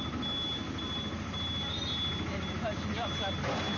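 Small motorboat's engine running steadily under way: a constant low drone under a steady rush of water and wind, with a faint high whine that comes and goes.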